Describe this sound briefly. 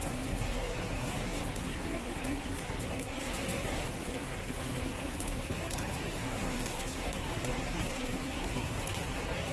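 Fried noodles sizzling in a hot pan, a steady crackle and patter over a steady mechanical hum.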